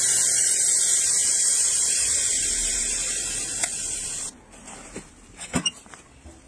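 Compressed air hissing out of a screen bubble-remover autoclave as its pressurised chamber is vented, fading slightly over about four and a half seconds and then cutting off sharply. A few clicks and knocks follow as the lid clamp is handled.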